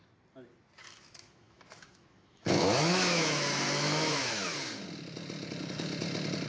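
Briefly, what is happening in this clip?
Stihl MS 250 chainsaw's two-stroke engine being pull-started with the choke set.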